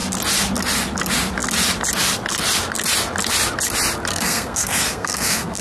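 Hand trigger spray bottle squirting soapy water in quick repeated pumps, about three squirts a second.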